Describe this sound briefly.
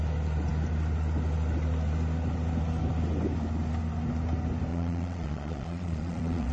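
Heavy diesel engine of a Komatsu D51 bulldozer running under load, its pitch repeatedly rising and falling.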